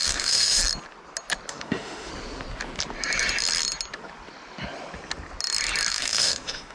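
Spinning reel whirring in three bursts of about a second each, with scattered clicks in between, as a hooked Atlantic salmon is played on the line.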